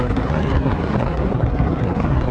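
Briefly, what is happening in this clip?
Wind rushing over the onboard camera of a radio-controlled model plane in flight, loud and unbroken. Underneath, the plane's engine hums steadily and faintly, its tone fading in and out.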